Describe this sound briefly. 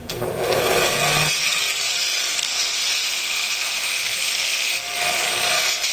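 Bench-grinder belt attachment running an abrasive belt, with a steel railroad spike held against it at the contact wheel.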